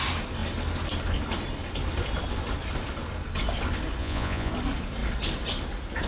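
A person drinking water from a glass, with faint swallows and small mouth clicks every second or two over a low steady hum.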